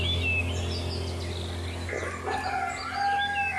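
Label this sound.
bird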